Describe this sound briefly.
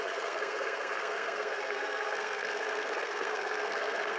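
Suzuki Let's 49cc four-stroke single-cylinder scooter engine idling steadily.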